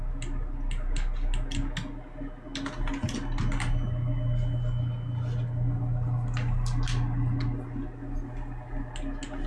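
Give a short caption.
Computer keyboard keys and mouse buttons clicking irregularly, in scattered single clicks and short runs, over a steady low hum.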